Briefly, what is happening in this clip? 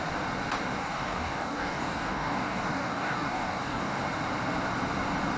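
Inside a 2018 Nova Bus LFS diesel city bus under way: the steady drone of the engine and road noise, with two light clicks.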